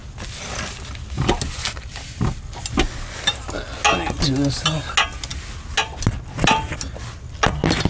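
Tools and metal parts clicking, clinking and knocking in irregular sharp strikes while bolts are being fitted on the underside of a car, with some rustling handling noise.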